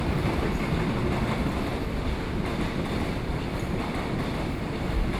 Taoying Bridge, Taoyuan County - In Luqiao below
In Luqiao below, Traffic Noise, Train traveling through, Sony PCM D50 + Soundman OKM II
Taoyuan City, Taoyuan County, Taiwan, 11 September 2013